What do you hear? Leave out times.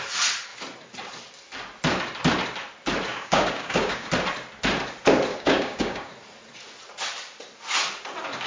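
Glass and rubber seal of a VW Bay window campervan's rear side window being pressed and worked into the body opening by hand.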